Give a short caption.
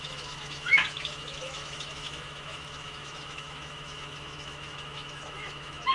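Garlic cloves frying in hot oil in a frying pan: a steady sizzle, with sharp clicks of a metal spatula against the pan as it is stirred.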